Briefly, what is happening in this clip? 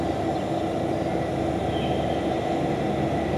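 Steady city background hum of distant traffic, with a constant low drone running under it.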